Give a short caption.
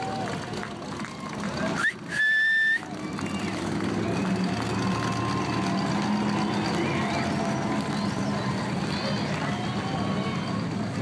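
Race car engines running as the cars circle a dirt oval.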